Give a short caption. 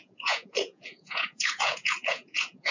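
Close-miked chewing of a bite of crispy breaded, deep-fried fish fillet.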